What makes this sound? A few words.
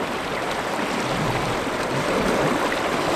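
ocean waves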